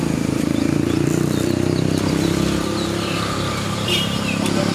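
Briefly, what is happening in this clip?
A vehicle engine running, its pitch rising and falling over and over as it changes speed.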